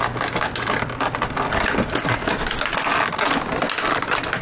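Oral-B toothbrush's cardboard and plastic packaging being handled, crackling and rustling in a dense run of small irregular clicks.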